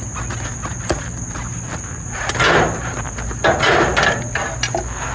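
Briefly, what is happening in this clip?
Crickets chirring steadily and high-pitched, with irregular clicks, scrapes and knocks from handling scrap copper pipe.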